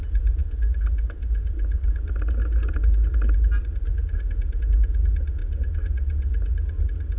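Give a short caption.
Wind buffeting the microphone of an action camera on a moving bicycle, a continuous low rumble mixed with road noise from riding over asphalt.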